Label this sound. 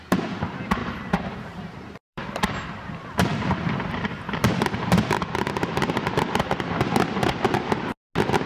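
fireworks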